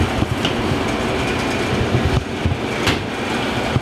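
Steady low rumbling background noise, with two sharp clicks: one just after the start and one about three seconds in.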